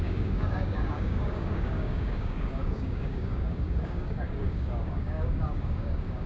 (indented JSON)
{
  "title": "Sung Chiang road - Sitting on the roadside",
  "date": "2012-10-09 15:23:00",
  "latitude": "25.04",
  "longitude": "121.53",
  "altitude": "12",
  "timezone": "Asia/Taipei"
}